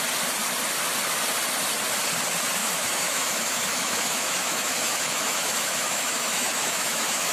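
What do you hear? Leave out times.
Small waterfall pouring over rock into a pool: a steady, unbroken rush of falling water.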